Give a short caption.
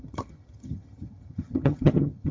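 Split birch firewood thrown by hand from a trailer onto a woodpile.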